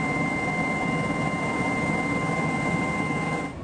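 Aircraft engine noise heard from inside the cabin: a steady rumbling hiss with a constant high-pitched whine over it, cutting off shortly before the end.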